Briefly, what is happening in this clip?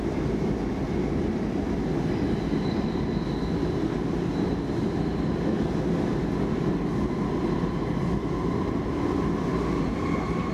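Stockholm Metro C14 train running at speed, heard from inside the passenger car: a steady rumble of wheels on the rails. Faint high squealing tones rise and fade now and then.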